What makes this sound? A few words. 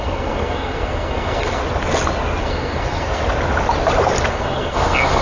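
stream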